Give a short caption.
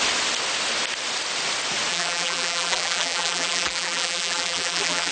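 Torrential cloudburst rain pouring down onto pavement, a dense, steady hiss.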